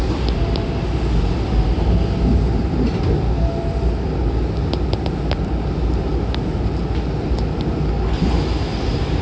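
Hankyu train's sliding passenger doors closing, with a few sharp clicks and knocks about halfway through as they shut, over the steady low rumble of the stopped train. Near the end a hiss rises.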